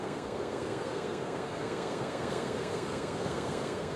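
Sea waves washing steadily on a rocky shore.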